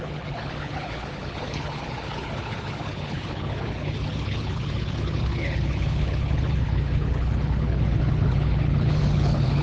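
Idling V8 engine of a C3 Chevrolet Corvette: a steady low rumble that grows louder over the second half.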